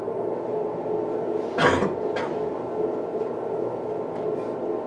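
Steady room hum, with a person coughing once sharply about one and a half seconds in and a smaller cough half a second later.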